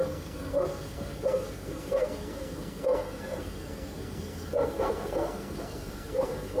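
A dog barking repeatedly, about ten short barks at uneven intervals, some in quick pairs, over a steady low background hum.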